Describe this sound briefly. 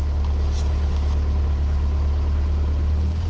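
Cessna 152's four-cylinder Lycoming engine and propeller, heard from inside the cockpit.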